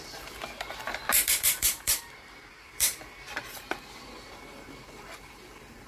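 Rotary range selector of an analog multimeter clicking through its detents as it is set to the continuity range: a quick run of five sharp clicks about a second in, then a single click about a second later.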